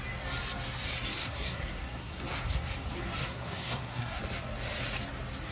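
Paper towel rubbing and wiping against the plastic inside the brush-roll chamber of a Bissell CrossWave floor cleaner's head, faint light strokes as the dirt is wiped out.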